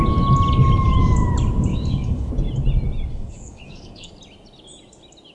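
Tail of the channel's logo outro sound: a low rumble and a held tone that dips about one and a half seconds in, with quick birdlike chirps over it, everything fading away by about four seconds in.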